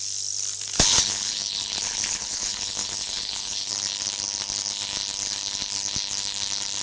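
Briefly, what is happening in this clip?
High-voltage electric arc burning across a mobile phone between two insulator terminals.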